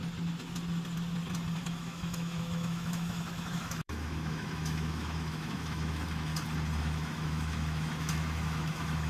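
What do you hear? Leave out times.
Engine of a rice combine harvester running steadily.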